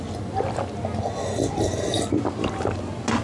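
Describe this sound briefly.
Eating mouth sounds.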